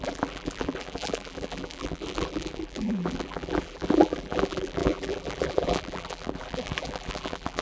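Plastic packaging crinkling and crackling as it is handled, with many small irregular crackles.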